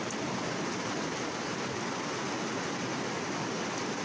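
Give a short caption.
River water rushing over a stony bed.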